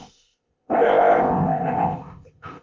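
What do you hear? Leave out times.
Fox terrier rubbing and rolling itself on a bedspread after a bath: two bursts of rustling.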